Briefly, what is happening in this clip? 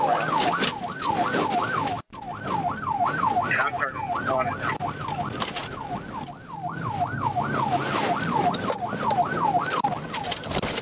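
Police patrol car's siren in a fast yelp.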